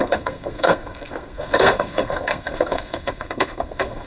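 Canon G5050 printer's plastic side panel being worked into place on the case as its retaining lugs go in: a run of light clicks and knocks, with sharper knocks about one and two seconds in, the second the loudest.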